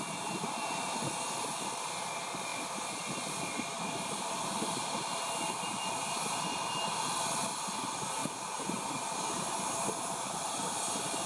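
Twin-engine jet airliner at takeoff thrust, lifting off and climbing away: a steady jet-engine rumble with a faint whine on top.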